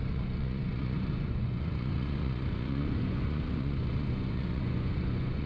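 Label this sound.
mud motor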